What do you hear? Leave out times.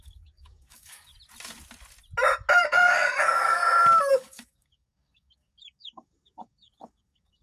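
Black Australorp hen and her brood of chicks.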